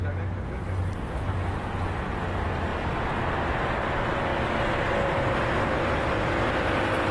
Mercuriusweg. Brinckhorst - Mercuriusweg ground
Mercuriusweg ground. Brinckhorst sound mapping group project.